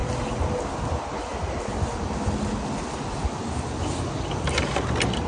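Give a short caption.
A low rumble of wind and handling on the microphone while walking.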